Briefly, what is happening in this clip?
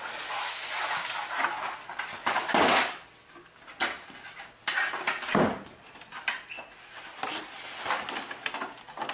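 Steel banding strap and banding tools being handled around an OSB wooden crate: irregular metallic rattles, scrapes and knocks against the wood, coming in separate bursts with short pauses between.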